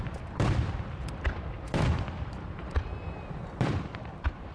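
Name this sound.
fireworks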